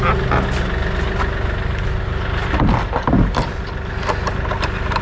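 A tractor engine idling steadily. About two and a half seconds in, a large wooden barn door is swung with a creak, followed by clicks and knocks as its metal latch is worked.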